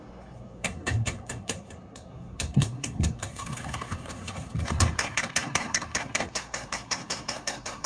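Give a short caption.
A wire whisk beating eggs in a stainless steel bowl.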